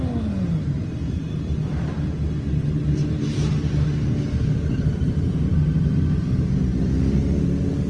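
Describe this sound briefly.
A procession of motorcycles riding past one after another at low speed, their engines running in a continuous rumble. Several pass close by, each with its engine note dropping in pitch as it goes past.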